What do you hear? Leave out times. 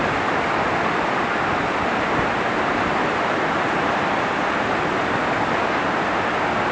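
Krimml Waterfalls, Austria's highest, pouring down onto rock: a loud, steady rush of falling water.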